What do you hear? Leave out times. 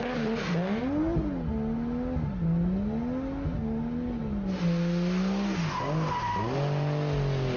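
Toyota JZX100 Mark II drifting.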